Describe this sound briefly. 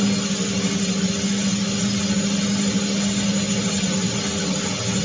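Siemens WD14H420 washer-dryer running with its top cover off.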